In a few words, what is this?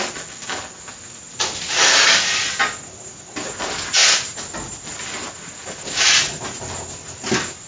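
shovel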